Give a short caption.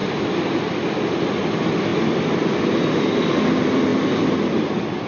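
Steady mechanical rumble of a running vehicle engine.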